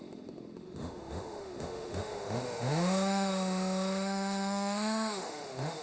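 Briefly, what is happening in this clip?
Ported big-bore chainsaw bucking firewood.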